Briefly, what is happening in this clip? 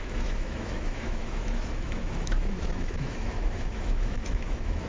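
Wind buffeting the microphone as a tandem bicycle rides along the street: a steady low rumble.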